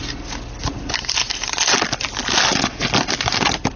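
A 2015 Upper Deck Goodwin Champions trading-card pack wrapper being torn open and crinkled by hand, as a run of crackling rustles that is densest in the middle.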